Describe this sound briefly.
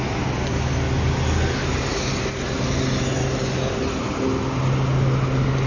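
City street traffic: cars and taxis running along the road as an even rush of noise, with a steady low hum underneath.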